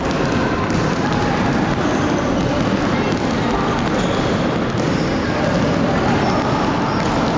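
Basketballs bouncing on a wooden gym floor, many dribbles overlapping, with children's voices in the background.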